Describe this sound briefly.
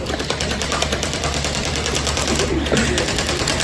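Electric gel-ball (splatter ball) blaster firing on full auto.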